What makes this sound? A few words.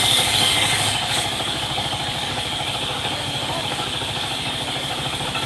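band saw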